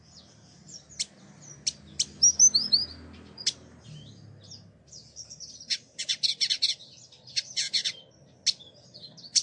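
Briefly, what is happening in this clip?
Male village indigobird singing in phrases. Bursts of fast, buzzy, rattling chatter alternate with short sliding whistled notes, with brief pauses between phrases.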